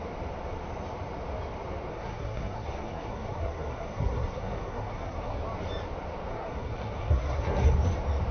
Recording of a train ride made from the inside with the recorded placed directly on the train floor.
Recorded with UNI mics of Tascam DR100mk3
województwo śląskie, Polska, June 2021